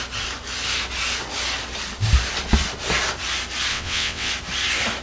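A rag is being rubbed briskly over a painted wooden closet door with a gloved hand, working stain in for an antiqued finish. It makes a run of short scratchy wiping strokes, about three a second, with two soft bumps against the door about halfway.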